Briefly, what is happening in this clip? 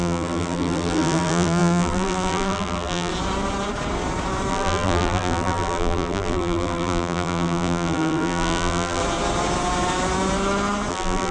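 Two-stroke shifter kart engine heard onboard at racing speed, its pitch repeatedly climbing as it revs up through the gears and dropping back on braking and downshifts, with long stretches held at high revs.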